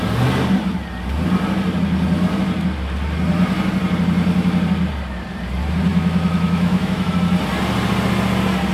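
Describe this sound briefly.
GMC box truck's engine pulling the truck slowly up a rough dirt trail, the revs rising and easing as the driver works the throttle over the bumps.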